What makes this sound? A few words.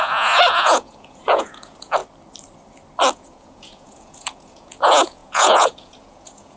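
crow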